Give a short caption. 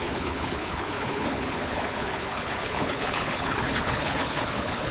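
Model train running along the layout's track: a steady rolling rumble of wheels on rails that holds even throughout.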